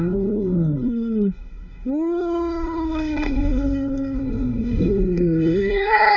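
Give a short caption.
Cats yowling: long, drawn-out low calls that sag slowly in pitch.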